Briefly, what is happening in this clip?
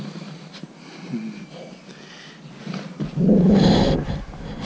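Cavalier King Charles Spaniel growling in play while tugging and chewing a sock.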